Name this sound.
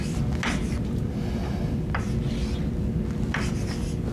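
chalkboard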